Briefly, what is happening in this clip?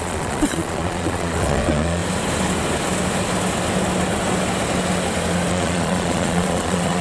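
Kubota DC-105X rice combine harvester running while it harvests: a dense, steady diesel-engine and threshing-machinery drone.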